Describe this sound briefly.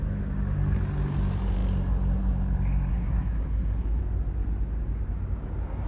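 Road traffic passing on a busy street: a continuous low rumble of engines and tyres.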